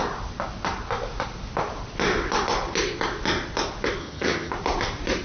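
Chalk writing on a chalkboard: a quick, uneven run of sharp taps as each stroke lands, about four a second.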